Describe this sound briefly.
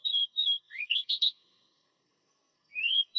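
Oriental magpie-robin (kacer) singing.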